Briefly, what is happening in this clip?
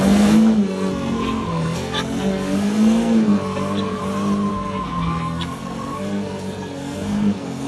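Drift car's engine held at high revs with the pitch rising and falling as the throttle is worked, with tyres squealing, heard from inside the roll-caged cabin.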